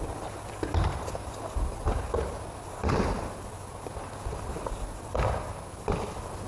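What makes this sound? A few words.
breakfall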